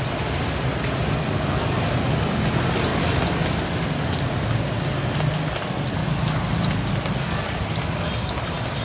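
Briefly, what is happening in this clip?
Steady street noise with a low traffic rumble, over which come many small sharp clicks of kitchen scissors snipping fried chicken skin.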